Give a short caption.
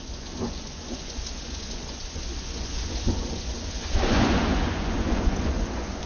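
Thunderstorm: rain falling steadily with thunder rumbling underneath.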